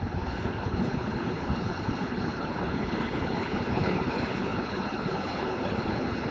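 Steady rolling noise and rushing air of a moving passenger train, heard at the open window of a coach.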